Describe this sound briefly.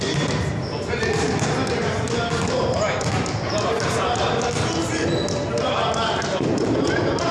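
Basketballs being dribbled on a hardwood gym floor, many quick bounces throughout, over indistinct voices in a large, echoing gym.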